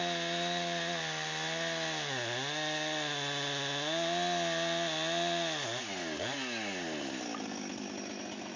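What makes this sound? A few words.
chainsaw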